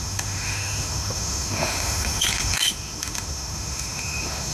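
12-gauge shotgun shells being thumbed into the magazine tube through the loading port. A cluster of sharp metallic clicks about two and a half seconds in, a shell snapping past the shell latch, with a single click near the start. Crickets chirp steadily throughout.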